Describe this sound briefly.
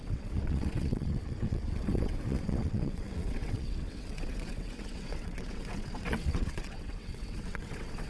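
Wind buffeting the microphone over a mountain bike rolling down a loose, rocky dirt trail: steady tyre and wind rush, with the bike rattling and clacking over rocks.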